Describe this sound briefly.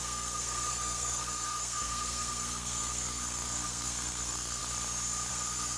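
Steady electrical hum and a high-pitched whine over constant hiss, unchanging throughout, with a few brief dips: noise on an old videotape's audio track, with no sound of the game heard.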